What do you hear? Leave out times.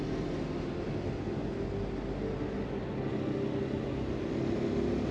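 Husqvarna Svartpilen 401's single-cylinder engine running at road speed, its note rising and falling with the throttle through the bends, over a steady rush of wind.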